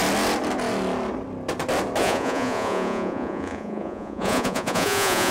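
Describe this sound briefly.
Car engine revving hard, its pitch climbing and dropping over and over, with a few sharp crackles.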